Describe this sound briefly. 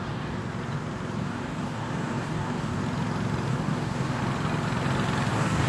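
Miniature railway locomotive and passenger coaches approaching, the locomotive running steadily and the wheels rumbling on the rails.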